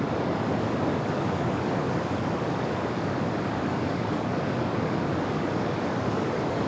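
Ocean waves washing steadily: an even rushing hiss of surf with no single crash standing out.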